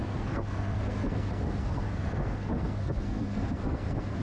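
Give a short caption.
Small boat's outboard motor running at speed, a steady low hum under wind rushing over the microphone and water along the aluminium hull.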